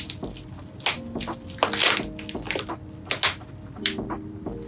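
A crinkly tea pouch being opened and handled, giving sharp crackles about once a second, then a sniff near the end.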